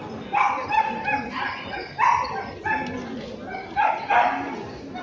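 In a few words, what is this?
dog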